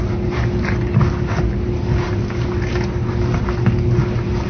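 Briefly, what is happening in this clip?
Gloved hand tossing raw beef chunks in flour and seasoning in a plastic bowl.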